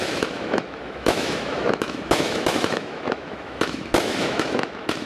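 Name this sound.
fireworks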